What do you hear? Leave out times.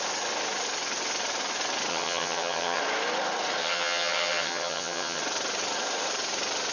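Small outboard motor running under way.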